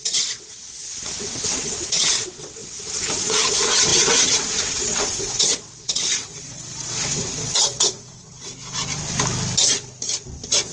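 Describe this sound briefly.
Squid stir-frying in salted-egg sauce in a hot pan: the sizzle swells and fades as a spatula stirs it.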